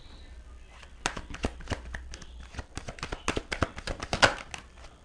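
A deck of tarot cards being shuffled by hand: a quick, irregular run of crisp card snaps and flicks, starting about a second in, after a short sliding hiss.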